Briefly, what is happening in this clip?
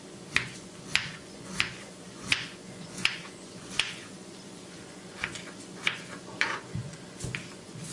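Kitchen knife cutting a raw peeled potato on a bamboo cutting board.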